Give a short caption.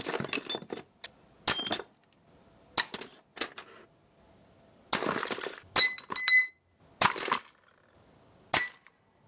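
Shots from a Mercury Mod 25 .177 break-barrel air pistol striking ceramic mugs and plates, heard as about twenty short bursts of clinking and shattering with brief silences between them.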